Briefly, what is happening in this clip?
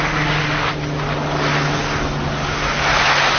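Skis scraping and carving across packed snow in repeated hissing surges, one per turn, over steady wind rush on the microphone.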